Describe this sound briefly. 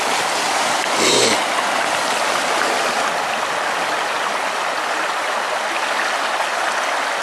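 Steady rushing of a stream or river.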